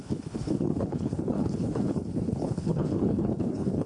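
Wind buffeting the camera microphone: a loud, low, fluttering noise that holds throughout.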